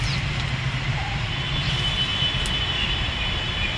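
Steady low rumble of a distant engine, strongest in the first couple of seconds, with a faint thin high whine joining about halfway through.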